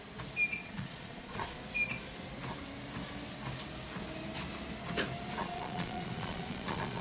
Sound effects > Other mechanisms, engines, machines
A person starting a treadmill and running on it. Recorded with iPhone internal mic.